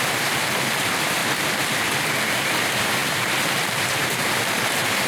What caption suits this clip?
Slight EQ (2 DB highs and Low Cut).